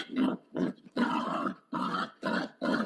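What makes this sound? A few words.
wild boar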